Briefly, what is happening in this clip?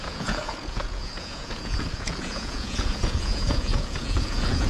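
Yeti SB150 mountain bike rolling along dirt singletrack: tyre noise with scattered clicks and rattles from the bike over bumps.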